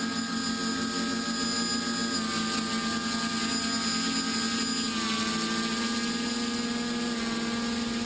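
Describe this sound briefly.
Multicopter's electric motors and propellers whining steadily, heard up close from on board; the pitch steps slightly a few times as the throttle changes.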